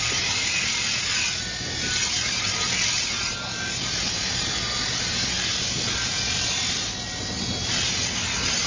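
Damascus steel sword blade ground against a bench grinder's abrasive wheel: a steady high grinding hiss over the low hum of the grinder's motor, dipping briefly a few times.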